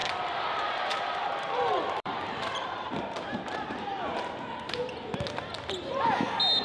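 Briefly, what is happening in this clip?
Live basketball game sound in a gym: a basketball bouncing on the hardwood floor again and again, with crowd voices and shouting filling the hall.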